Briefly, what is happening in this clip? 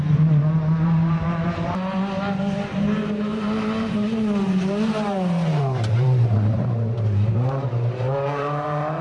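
Renault Clio race cars' four-cylinder engines, one car after another, revving hard and falling back over and over as they accelerate and brake between the cones of a slalom.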